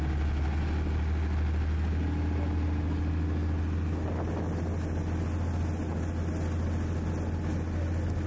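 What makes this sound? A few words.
boat engine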